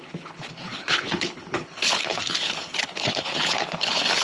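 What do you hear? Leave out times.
Small thin plastic bag of tablets crinkling as it is handled, in several bursts, with a few light clicks from a clear plastic box.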